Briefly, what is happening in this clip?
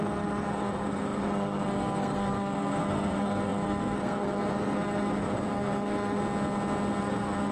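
FPV flying wing's motor and propeller running at a steady cruise, heard from on board as a constant droning whine with rushing air noise.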